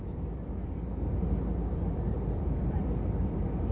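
Airbus A321 cabin noise in cruise: a steady, deep rush of airflow and jet engines heard from inside the cabin at a window seat, getting slightly louder about a second in.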